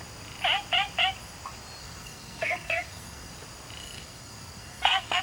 青蛙ㄚ婆ㄟ家, Puli Township, Nantou County - Frogs chirping
Frogs chirping, Insects called, Small ecological pool
Zoom H2n MS+XY
Nantou County, Puli Township, 桃米巷11-3號